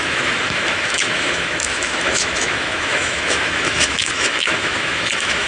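Close-up eating sounds: irregular wet smacks and small clicks as curry-soaked basmati rice is squished and mixed by hand and chewed, over a steady faint hiss.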